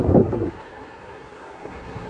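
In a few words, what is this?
wind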